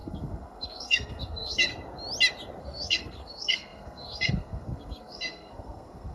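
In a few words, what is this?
hawk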